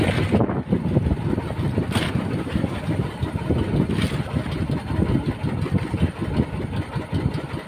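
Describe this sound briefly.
Motorized outrigger boat's inboard engine running steadily with a fast, rumbling chug, with a few sharp knocks scattered through.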